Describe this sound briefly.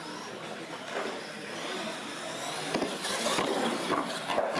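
Electric radio-controlled monster trucks racing: motors whining and rising and falling in pitch as they speed up and slow down.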